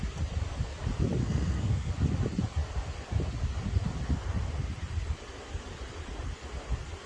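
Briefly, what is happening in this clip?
Wind buffeting the microphone as an uneven low rumble.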